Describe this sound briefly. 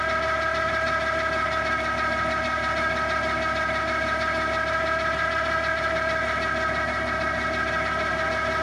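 Tractor-mounted hydraulic auger (piling machine) on a Massey Ferguson 9500 boring into soil. The tractor engine runs steadily under a constant high whine made of several pitches.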